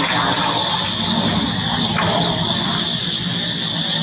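Steady high-pitched drone of insects, with a few short clicks and rustles, the sharpest a little over one and a half seconds in.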